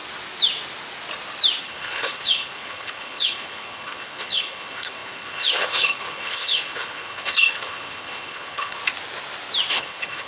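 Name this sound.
animal call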